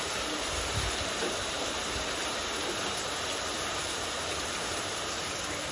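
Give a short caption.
Steady rain falling on wet pavement and metal carport roofs, an even rushing noise.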